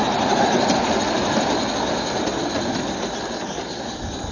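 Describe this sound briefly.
Live-steam garden-scale model of Beyer Peacock 2-4-0T No. 5 Mona running past with its coaches on 45 mm track.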